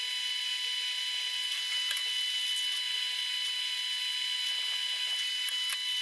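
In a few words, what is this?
drill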